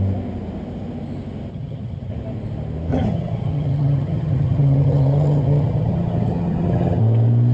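Historic car engine accelerating, its pitch climbing steadily and the sound growing louder over the last few seconds as the car approaches. A brief sharp click comes about three seconds in.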